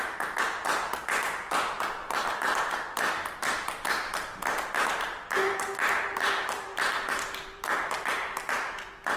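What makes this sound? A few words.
hand clapping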